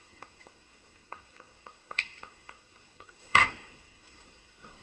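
Wooden spoon stirring chopped onions, garlic and beef in an enamelled cast-iron pot, with a string of light taps and clinks and one louder clank about three and a half seconds in.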